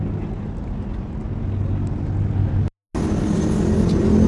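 Road traffic: vehicle engines running with a steady low hum. The sound cuts out briefly about three seconds in and comes back louder, swelling toward the end as a vehicle comes closer.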